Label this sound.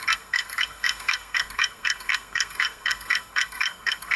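clock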